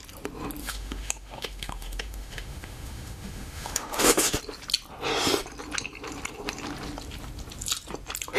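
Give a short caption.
Chewing and biting on cooked king crab meat.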